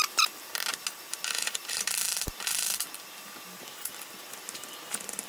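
A utility razor blade in a scraper handle, scraping and prying at a BuildTak sheet stuck fast to a glass bed, in a series of short strokes. The longest strokes come near the middle, and the scraping stops a little past two and a half seconds in, leaving a few light clicks.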